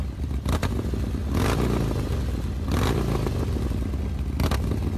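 Harley-Davidson Roadster 1200's air-cooled 1202cc Evo V-twin running through a Vance & Hines slip-on muffler. It idles and is blipped up in three quick revs.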